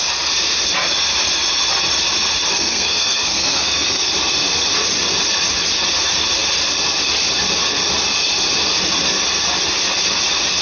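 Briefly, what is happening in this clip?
Water jetting from a hose spray nozzle onto the fins of a wall-mounted air conditioner's indoor unit: a steady hiss.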